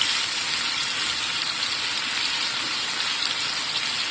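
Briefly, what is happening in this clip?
Chicken breast pieces coated in paprika sizzling steadily as they fry in oil in a nonstick frying pan, being lightly browned before the sauce goes in.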